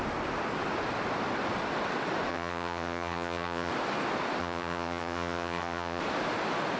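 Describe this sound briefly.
Stream water rushing over smooth granite ledges in shallow cascades.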